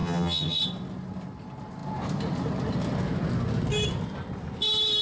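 Vehicle horns honking over steady street and engine noise. There is a short toot about half a second in and another brief one about four seconds in. Near the end a loud horn blast is held for about a second and a half.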